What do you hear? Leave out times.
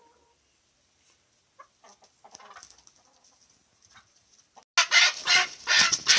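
Chickens clucking softly.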